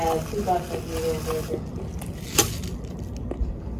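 A person speaking briefly, then a single sharp click about two and a half seconds in, over low background room noise.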